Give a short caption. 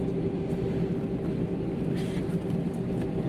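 Airbus A320 jet engines at low power while taxiing, heard from inside the cabin: a steady hum with a constant tone over a rushing noise.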